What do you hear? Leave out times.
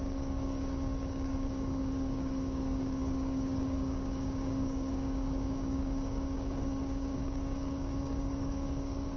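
Kawasaki Ninja sport bike engine running at steady high revs while cruising at highway speed, under constant wind rush.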